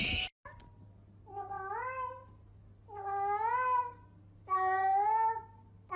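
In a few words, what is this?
cat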